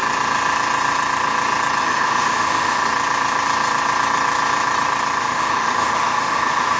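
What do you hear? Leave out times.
Airbrush spraying acrylic paint at very low pressure: a steady hiss of air and paint over the steady hum of its compressor.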